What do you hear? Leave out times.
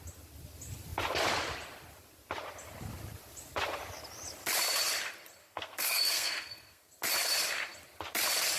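9mm AR-15 short-barreled rifle fired semi-automatically.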